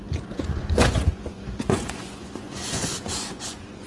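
Cardboard product boxes being handled in a shipping carton: a knock with a dull thump about a second in, a lighter knock just before two seconds, then a short scrape of cardboard sliding against cardboard.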